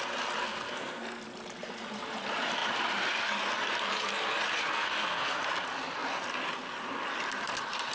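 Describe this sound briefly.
G scale model train running on garden track.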